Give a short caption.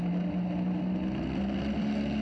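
Outboard motor on a jet-drive jon boat running under way. Its pitch falls and climbs again a few times as the throttle changes.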